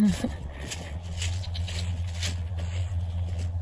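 A short voice sound in the first half-second, then a steady low rumble with faint soft steps on grass.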